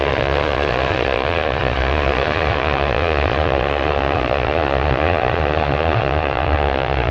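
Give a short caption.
A Boeing 767-300 airliner's jet engines running steadily as it taxis along the runway. The noise is loud and even, with a low rumble under it.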